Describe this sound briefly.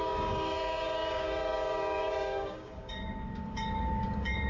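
CSX diesel locomotive's air horn, several tones sounding together, blowing the grade-crossing signal: long, long, short, long.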